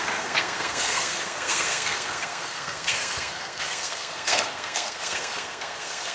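Steam train running away down the line, its wheels clicking over the rail joints, the sound fading steadily as it recedes.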